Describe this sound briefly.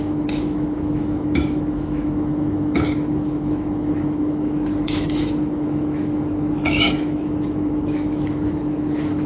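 Metal spoon and fork clinking and scraping against a ceramic plate during eating, in scattered separate strikes.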